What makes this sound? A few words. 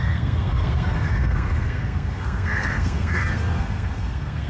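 crow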